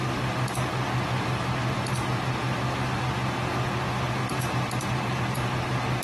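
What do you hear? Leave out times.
Computer mouse clicking, single clicks spread irregularly over a steady low hum.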